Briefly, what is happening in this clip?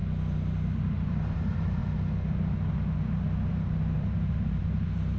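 Vehicle engine running steadily under way, a loud, even low drone with no change in speed.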